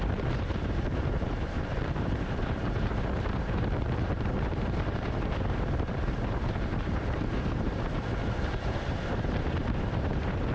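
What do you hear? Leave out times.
1967 Evinrude Fastwin 18 hp two-cylinder two-stroke outboard motor running steadily at speed, pushing a small aluminum boat into the wind. Wind buffets the microphone throughout.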